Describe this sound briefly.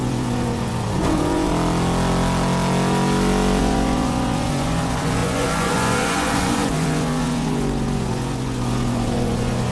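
Race car engine heard from inside the car, lapping a short oval.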